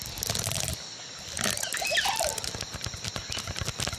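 Plastic bendy drinking straws clicking and crinkling as their ribbed flexible necks are bent, in a rapid crackle of small clicks with a few faint squeaks around the middle.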